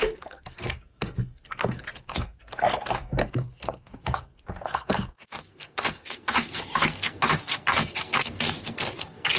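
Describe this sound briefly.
Hands pressing and kneading glossy slime in a tub, with quick wet pops and squelches.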